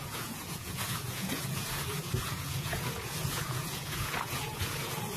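Gloved hand squishing and mixing raw chicken livers in a thick spice, flour and egg marinade in a glass bowl: soft, wet squelching with a few faint knocks.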